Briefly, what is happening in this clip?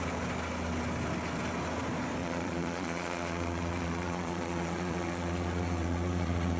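Caterpillar E motor grader's diesel engine running steadily.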